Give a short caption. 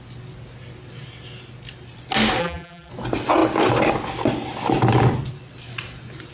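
Unboxing handling noises: a cardboard box, charger cables and a plastic headlamp knocked and rustled in the hands in irregular bursts.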